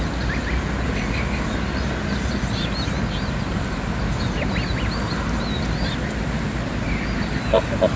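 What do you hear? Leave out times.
Domestic geese honking.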